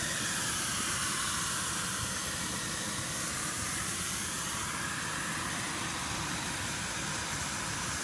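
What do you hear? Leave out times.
JetCat 160 model jet turbine of a Boomerang Taurus RC jet running at idle with a steady high whine.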